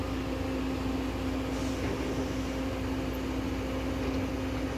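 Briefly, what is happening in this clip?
Komatsu long-reach excavator's diesel engine running at a steady pitch, a constant hum that doesn't rise or fall.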